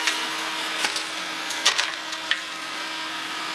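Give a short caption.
Hegenscheid 105 underfloor wheelset lathe turning a railway wheel, its tool cutting steel and throwing off long curling chips: a steady machine hum with a hiss of cutting. Scattered sharp clicks come through.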